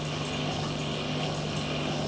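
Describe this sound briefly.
Steady low machine hum with a faint hiss over it, unchanging throughout, typical of the water pumps running a marine aquarium.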